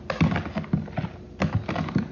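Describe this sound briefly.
A silicone spatula stirring sugar into blended juice in a plastic bowl.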